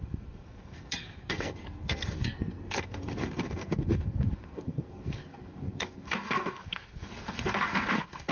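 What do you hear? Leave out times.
Shovel scraping and scooping into rocky, gravelly dirt, stones clinking and rattling off the blade, in a series of separate, irregular strokes.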